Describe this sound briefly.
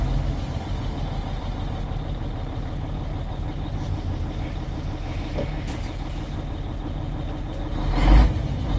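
Dump truck's diesel engine running steadily while the tipper bed is raised and the load is emptied.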